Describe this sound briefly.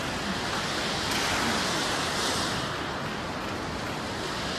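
Steady rushing noise of wind and gently breaking sea at the shoreline, with wind buffeting the microphone.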